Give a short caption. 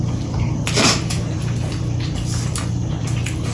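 Close-up eating sounds of boiled crawfish being peeled and eaten.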